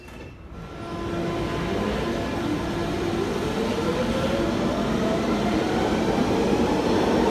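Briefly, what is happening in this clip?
London Underground Bakerloo line 1972 Stock tube train pulling away from a platform.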